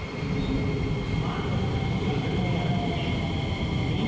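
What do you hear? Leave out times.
Kawasaki–CRRC Qingdao Sifang C151A metro train pulling into a station platform and slowing. Its wheels rumble steadily on the track under steady high-pitched whines, and a fainter motor tone falls slowly in pitch as it brakes.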